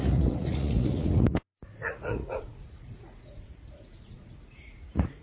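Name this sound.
livestock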